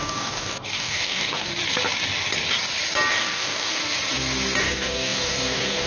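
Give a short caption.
Garlic, red onion and tomato sizzling as they fry in a hot carbon-steel wok, stirred with a metal ladle. The sound shifts abruptly several times.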